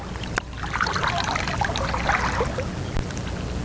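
Shallow seawater trickling and splashing, busiest from about one to two and a half seconds in, with a single sharp click about half a second in.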